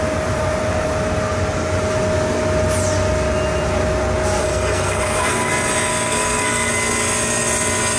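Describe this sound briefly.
Tornos Sigma 32/6 CNC sliding-head lathe running a machining cycle: a steady machine whine made of several held tones.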